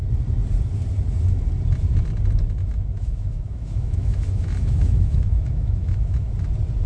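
Steady low rumble of a car's engine and road noise, heard from inside the cabin while driving.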